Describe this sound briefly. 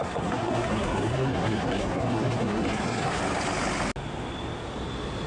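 Articulated low-floor trams running on street track, their wheels clattering rhythmically over the rails, with street traffic noise around them.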